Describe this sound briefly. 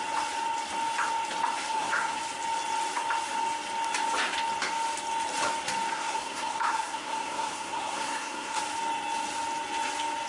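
A machine running with a steady, fairly high-pitched hum, with irregular clicks and knocks of handling and clatter throughout.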